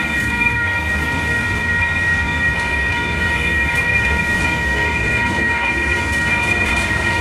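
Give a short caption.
Manifest freight train's cars rolling past at close range, a steady rumble of wheels on rail. Several steady high-pitched tones ring unbroken over it throughout.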